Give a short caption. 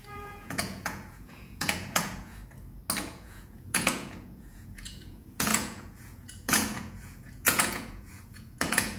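Chrome bath-shower mixer being fitted by hand onto its wall connectors.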